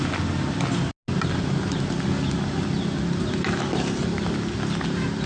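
Metal ladle stirring in an aluminium pot of simmering soup, with a few light clicks and knocks against the pot over a steady low background noise. The sound cuts out completely for a moment about half a second in.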